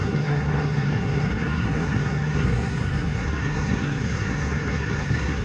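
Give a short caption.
Vibratory plate compactor's small petrol engine running steadily, with a constant low hum, as it compacts sand fill.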